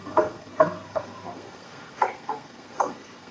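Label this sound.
stylus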